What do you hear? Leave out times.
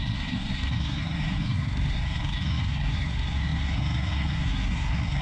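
AGCO Allis garden tractor engine running steadily as the tractor drives across the garden, growing louder as it comes closer.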